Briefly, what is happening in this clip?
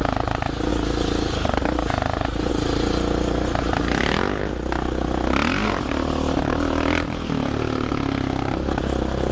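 Single-cylinder four-stroke sport-quad engine running under throttle on a dirt trail, its pitch rising and falling with the throttle. Frequent clattering knocks from the machine and debris run through it.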